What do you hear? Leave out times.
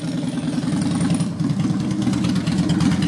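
Harley-Davidson motorcycle engine running while the bike is ridden, a steady low drone that swells and eases as the throttle and speed change.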